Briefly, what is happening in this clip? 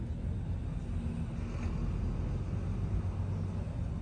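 Volvo B9TL double-decker bus's six-cylinder diesel engine running as the bus drives, with road noise, heard from inside the upper deck: a steady low drone.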